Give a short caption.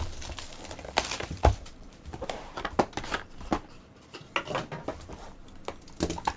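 Plastic shrink wrap crinkling and tearing as it is stripped off trading-card boxes, in repeated bursts with small clicks of cardboard being handled.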